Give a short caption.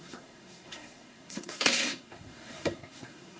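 Small metal parts and tools clinking and rattling as they are handled on a silicone bench mat.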